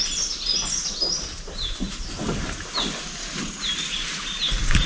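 Small birds chirping, short high falling notes repeated every second or so. A few soft knocks and one loud low thump near the end.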